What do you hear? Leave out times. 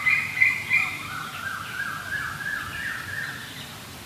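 A bird singing.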